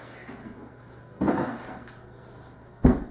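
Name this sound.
knocks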